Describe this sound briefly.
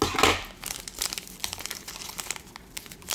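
Plastic candy packet crinkling and crackling as it is cut open with scissors and handled.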